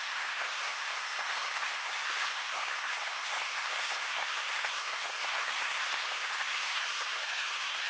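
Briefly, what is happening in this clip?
Steady rushing hiss with some crackle and no low rumble: air and road noise rushing past the open side window of the moving truck.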